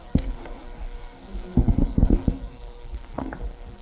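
A man drinking from a bottle close to a clip-on microphone: a few short, low gulping and swallowing sounds, clustered about two seconds in, over a faint steady hum.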